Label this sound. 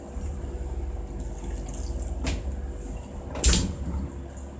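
pouring liquid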